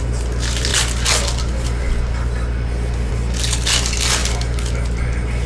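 Foil trading-card pack wrappers crinkling and tearing as packs are ripped open, in two short bursts over a steady low hum.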